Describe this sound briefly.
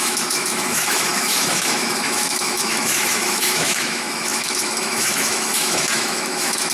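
Automatic blister packing machine running: a steady mechanical hum with repeated sharp clacks from its press stations.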